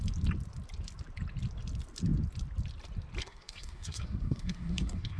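Water trickling from a PVC pipe spigot fed by a plastic water jug, splashing over hands being rinsed, with many small scattered splashes and drips. A low, uneven rumble runs underneath.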